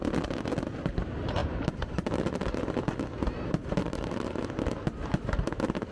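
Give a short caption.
Fireworks display: aerial shells bursting in a dense, unbroken barrage of bangs and crackling.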